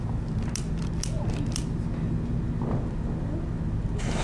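Three sharp clicks about half a second apart over a steady low hum, with a faint hiss setting in near the end.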